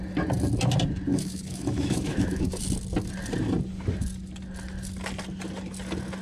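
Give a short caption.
Scattered knocks, clicks, scrapes and rattles of gear being handled on a metal boat deck, over a steady low hum.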